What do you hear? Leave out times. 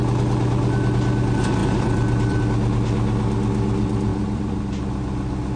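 2017 Dodge Challenger R/T's 5.7-litre Hemi V8 idling steadily just after starting, the engine already warm, through its stock exhaust with the mid mufflers still in place.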